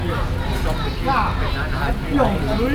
in the park, Many old people, Use a variety of different languages in conversation
Zhudong Township, Hsinchu County, Taiwan, 17 January, 11:24